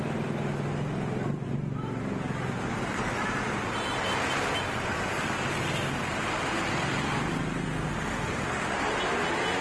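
Busy city road traffic, with jeepney and car engines running and vehicles passing close by; the noise swells as vehicles go by about halfway through and again near the end.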